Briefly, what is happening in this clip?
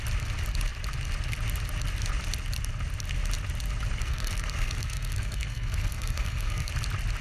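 Steady loud wind rush and deep rumble on the microphone of a camera mounted on a moving motorcycle on a wet road, with engine and tyre noise mixed in.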